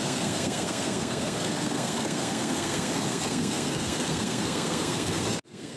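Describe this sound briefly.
Heavy rain pouring down, a loud steady rushing hiss.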